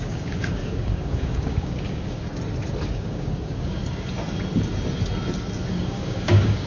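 Canal water splashing and dripping around a moving gondola, over a steady low rumble, with one dull knock near the end.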